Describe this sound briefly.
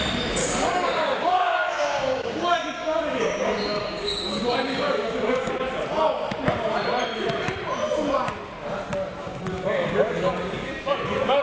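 Live sound of a pickup basketball game on a hardwood gym floor: the ball bouncing as it is dribbled, short high squeaks of sneakers on the court, and players' voices calling out indistinctly.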